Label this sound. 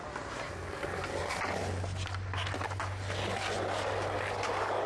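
skateboard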